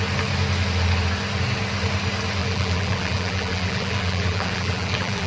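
Shredded jicama and carrot frying in a wok with a steady, even sizzling hiss over a low steady hum, and a couple of faint ticks near the end.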